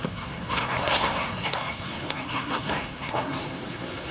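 Scattered light knocks and rubbing from a hand working flour dough in a stainless steel bowl, with a sharp click at the start.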